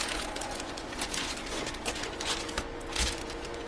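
Plastic packaging crinkling and rustling in irregular bursts as a jersey is handled and unwrapped by hand.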